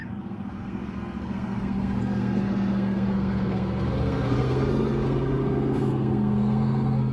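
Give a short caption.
GAZ-66 army truck driving slowly past on a dirt track.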